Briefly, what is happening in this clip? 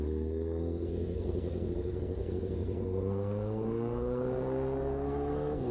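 Honda CBR1000RR's inline-four engine pulling steadily, its pitch climbing slowly as the bike speeds up.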